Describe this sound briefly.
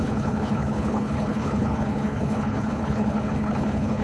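Heavy machinery in a plastic-recycling workshop running steadily with a continuous hum.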